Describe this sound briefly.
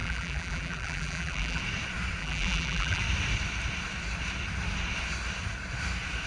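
Wind rumbling on the microphone of a camera riding with a kiteboarder, over a steady hiss of water rushing under the board as it planes across shallow sea.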